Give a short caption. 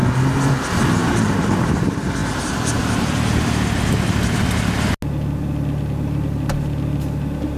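BMW M2 F87's 3.0-litre twin-turbo inline-six through an Armytrix valvetronic turbo-back exhaust, flaring up and settling into a steady idle.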